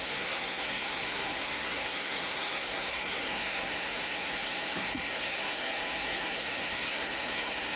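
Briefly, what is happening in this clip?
Homemade sawmill running steadily while sawing a log of acacia hardwood fed through on its carriage, a constant mechanical drone with a few steady tones.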